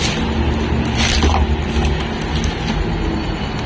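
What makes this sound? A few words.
footsteps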